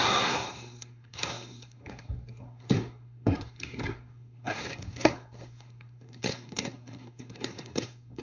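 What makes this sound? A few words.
heat gun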